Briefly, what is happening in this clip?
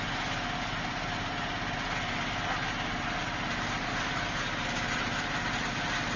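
Small single-cylinder engine running steadily at an even speed, driving the water pump of a water-well drilling rig.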